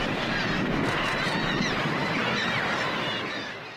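A seabird colony, with many birds calling over one another in a dense, unbroken chorus of short harsh calls. It fades out near the end.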